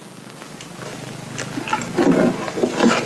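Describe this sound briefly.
Soft, irregular footsteps and small knocks at school desks as people move about a classroom.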